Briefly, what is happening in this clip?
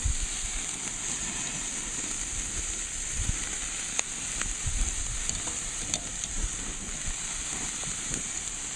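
Lamb steaks sizzling on a charcoal grill: a steady high hiss with scattered small crackles.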